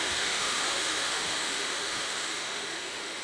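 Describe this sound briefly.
Dyson Supersonic hair dryer blowing at its highest fan and heat setting.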